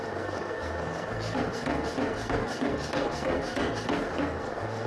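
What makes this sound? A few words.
power hammer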